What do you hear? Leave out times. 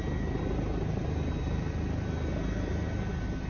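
Airbus H145 helicopter's rotor and turbine engines heard from inside the cockpit as it lifts off a ship's helideck and climbs away: a loud, steady low rumble with a faint high whine above it.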